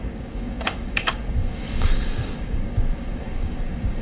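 Three quick clicks about a second in, then a short scratch about two seconds in, from a stylus and tablet: tapping, then writing a letter.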